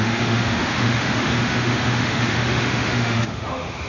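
Assault air bike's fan wheel whooshing as it is pedalled hard, a steady rush of air with a low hum underneath. It cuts off suddenly about three and a half seconds in.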